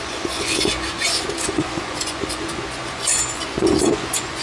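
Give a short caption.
Light metal clicks and scrapes as a steel straight edge and a feeler gauge are placed and slid across the machined deck of an RB25DET cylinder head, checking it for warping.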